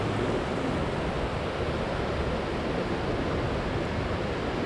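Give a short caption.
Pacific Ocean surf breaking offshore and washing up over a flat sandy beach: a steady, unbroken wash of noise.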